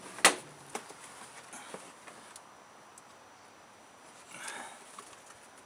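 Metal oil-filter strap wrench clicking and knocking as it is fitted and levered against an oil filter to loosen it: two sharp clicks at the start, then a few fainter ones. A short breathy noise follows near the end.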